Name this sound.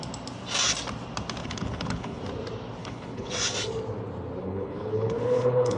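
handling noise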